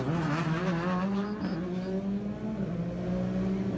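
Rally car engine accelerating hard, its pitch climbing through the revs and then holding high and steady. A couple of sharp cracks come right at the start.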